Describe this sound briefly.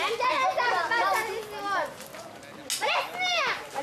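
Children's voices chattering and calling out, several high voices overlapping, rising and falling in pitch.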